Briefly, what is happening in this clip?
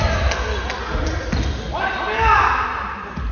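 A volleyball being struck by players' arms and hands and bouncing on a wooden gym floor, sharp thuds at irregular moments, echoing around a large hall. Players shout and call out between the hits.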